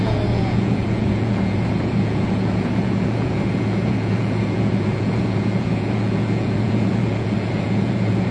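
Steady cabin noise of a Boeing 777 taxiing, its jet engines running at low taxi power with an even low drone and hum.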